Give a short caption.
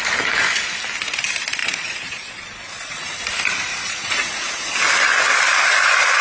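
Dominoes toppling in chains, a fast continuous clatter with some sharper clicks.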